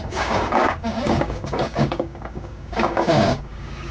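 A man muttering quietly to himself between takes, mixed with the handling noise of a cardboard board-game box being picked up and held.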